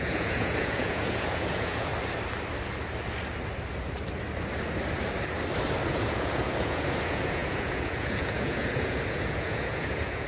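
Small surf waves washing onto a sandy beach, the wash rising and falling in slow swells every few seconds, with wind on the microphone.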